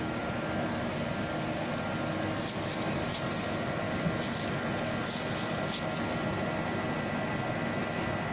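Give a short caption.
Automatic facial tissue bag packing machine running.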